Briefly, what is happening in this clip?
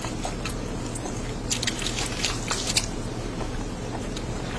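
Close-up eating sounds: a person biting and chewing a handful of saucy noodles eaten by hand, with irregular wet, crackly mouth clicks over a steady low hum.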